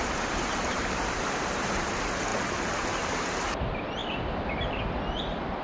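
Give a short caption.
Shallow river water rushing over stones in a steady, even wash.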